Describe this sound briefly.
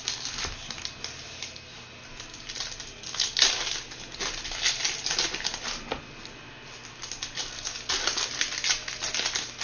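Foil wrappers of Topps Stadium Club baseball card packs crinkling and tearing as they are opened and handled. The noise comes in repeated irregular bursts with short pauses between them.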